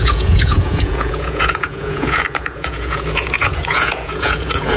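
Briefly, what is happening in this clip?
Thick, fluffy freezer frost being crunched and scraped: a dense, irregular run of squeaky crunches and crackles, over a steady low hum.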